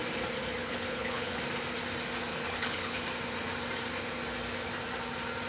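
Small electric model trains running around their track loops: a steady whir of motors and wheels rolling on the rails, with a steady low hum underneath.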